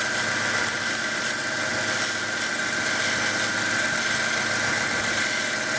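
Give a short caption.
1x30 belt sander running a coarse conditioning belt, with a steel awl blade held against it. There is a steady motor-and-belt whine.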